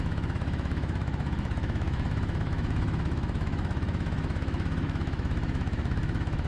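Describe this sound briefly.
Single-cylinder 13 hp 420cc engine driving a homemade jet boat's impeller, running steadily under load, with the rush of the jet's water stream behind it. The motor is struggling, without enough power to get the boat on the plane.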